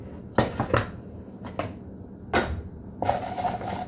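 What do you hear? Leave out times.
Kitchen utensils being handled at a work counter.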